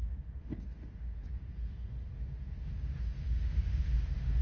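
Low, steady rumble of a car heard from inside the cabin, with a hiss that grows louder about three seconds in.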